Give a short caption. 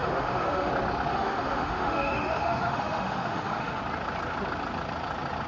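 Vintage Scammell Scarab three-wheeled tractor unit's engine running steadily as it drives along pulling a flatbed trailer, with voices in the background.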